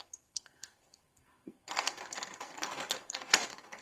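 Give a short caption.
Small clear plastic drill jars clicking and clattering against one another and the plastic storage case as they are fitted back into rows by hand, in runs of quick clicks with brief pauses.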